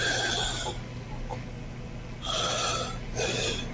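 A man's breathy, wheezing laughter into a headset microphone, in short bursts: one at the start and two more in the second half.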